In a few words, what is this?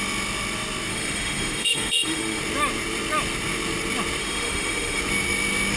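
motorcycle engine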